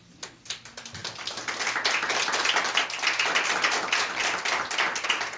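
Audience applauding: a spread of handclaps that builds up about a second in, holds for several seconds, and dies away near the end.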